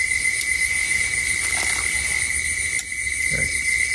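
Insects chirring in a steady, high-pitched drone, with a low rumble underneath.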